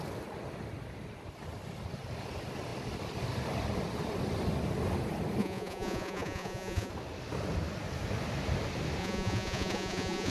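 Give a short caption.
Sea waves breaking and washing up a beach.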